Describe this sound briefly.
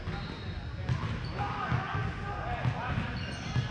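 Volleyballs being struck and bouncing on a hardwood gym floor, a quick string of sharp impacts scattered through, under indistinct players' voices in a large hall.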